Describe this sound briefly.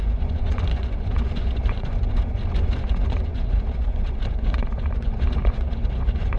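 Open-top convertible driving at road speed: steady wind rush buffeting the microphone in irregular gusts over a low rumble of engine and tyres.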